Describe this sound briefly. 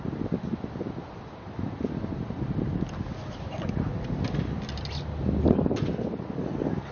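Wind buffeting an outdoor microphone: a heavy, uneven low rumble that rises and falls in gusts, with a few faint clicks.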